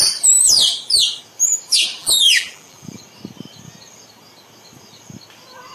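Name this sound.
squirrel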